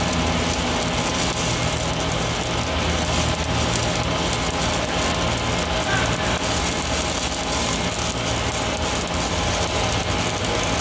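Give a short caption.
Stick-welding arc on galvanized structural steel.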